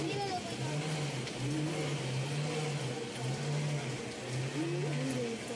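Steady hiss of light rain, with faint indistinct voices and a low hum that swells and fades about once a second.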